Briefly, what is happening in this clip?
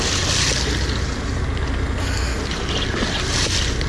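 Wind rumbling on the microphone and sea water splashing against a boat's hull.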